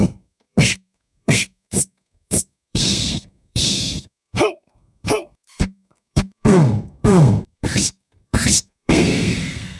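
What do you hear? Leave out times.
A man's voice making short, separate beatbox-style sounds into a microphone, about twenty of them one at a time with silence between. They include short thumps and clicks, two longer hisses and a few voiced hits that drop in pitch, recorded one by one as samples to be played from pads like an instrument.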